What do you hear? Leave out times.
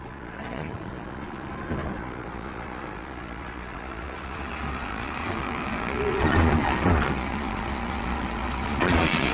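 Mack garbage truck with an automated side-loader arm: the diesel engine runs steadily under repeated air-brake hisses and clanks as the hydraulic arm grabs, lifts and dumps a wheeled trash cart.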